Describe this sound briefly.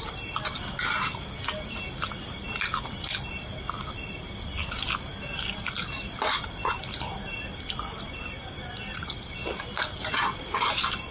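A person eating Maggi instant noodles: close, wet chewing, broken by scattered short sharp clicks and smacks.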